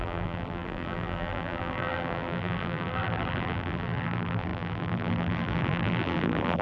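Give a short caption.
Airbus A320 jet engines at takeoff power.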